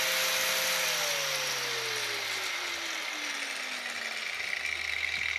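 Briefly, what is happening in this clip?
Bosch GWS 700 mini angle grinder running unloaded at full speed.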